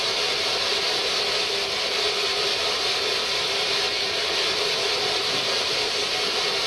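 Ghost box sweeping through radio frequencies, giving a steady hiss of radio static with a faint steady tone beneath it.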